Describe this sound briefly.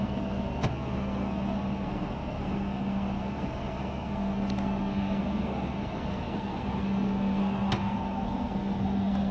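Aerial ladder fire truck's engine and ladder hydraulics running with a steady hum, heard from the top of the extended ladder.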